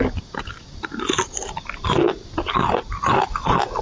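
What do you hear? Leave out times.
Slab of frozen sweet green ice being bitten and crunched between the teeth, a rapid run of sharp cracks and crunches with chewing.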